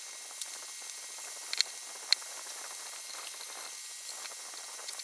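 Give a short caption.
Light clicks and taps of metal parts being handled as a mounting bracket is fitted onto a CNC Z-axis slide assembly: a few scattered clicks.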